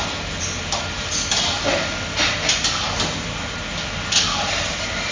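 Scattered clicks, knocks and clatter of kitchen work over a steady low hum, with the loudest knocks right at the start and near the end.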